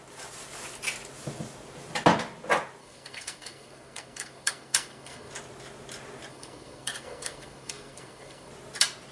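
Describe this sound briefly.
Irregular small clicks and light metallic taps as stripped wire ends are hooked around, and worked under, the screw terminals of a small plastic alarm device.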